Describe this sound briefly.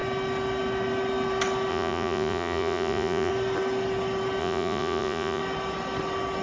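Steady hum of powered-up machinery, a constant drone with one strong held tone, broken by a few faint clicks.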